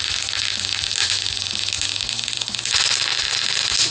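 MIG welding arc from a Harbor Freight Titanium welder running solid wire under shielding gas, crackling steadily through a pulled bead, louder for about the last second, then cutting off suddenly as the trigger is let go. The welder is set too cold for this metal, so the bead sits on top instead of fusing in.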